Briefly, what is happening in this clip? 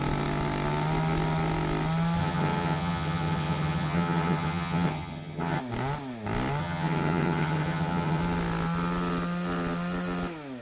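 Small Echo top-handle chainsaw's two-stroke engine running on a test start, unloaded.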